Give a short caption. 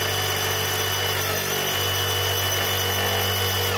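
Bench grinder running steadily while a TIG tungsten electrode is ground to a point against its wheel.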